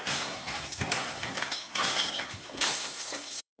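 Things being smashed, with glass breaking: a run of loud crashes about once a second that cuts off suddenly just before the end.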